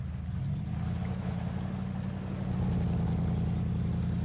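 Jeep engine running steadily at low speed as it fords a shallow creek, with water splashing and sloshing around the tyres. The engine gets louder a little past halfway.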